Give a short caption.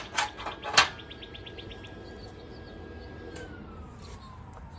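Wire-feed (MIG) welder laying a weld bead.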